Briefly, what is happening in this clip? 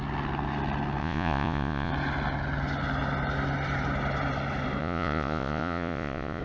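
Helicopter in flight, a steady drone of rotor and engine with an even low hum.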